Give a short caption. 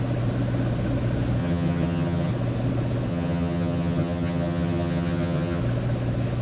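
Diesel freight locomotive's engine running with a steady low drone.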